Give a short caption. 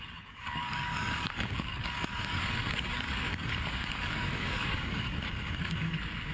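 Vaterra Twin Hammers electric RC rock racer driving over grass and gravel, heard from a camera mounted on the car: drivetrain and tyre noise with wind, over a thin steady high tone.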